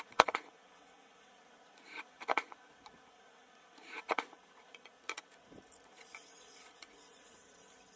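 Paper and a metal ruler handled on a cutting mat while cutting quilling strips: three short bursts of scraping and clicking about two seconds apart, then a few lighter ticks.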